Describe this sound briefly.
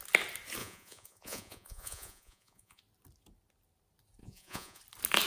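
Fluffy slime with beads mixed in, being stretched, folded and squeezed by hand.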